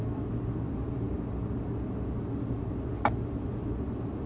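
Steady low hum of laboratory ventilation, with one sharp click about three seconds in as the chromatography column's glassware is handled.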